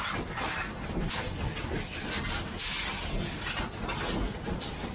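Steam locomotive running, heard from inside the cab: a steady low rumble and rattle, with bursts of hiss about a second in and again about three seconds in, the second lasting about a second.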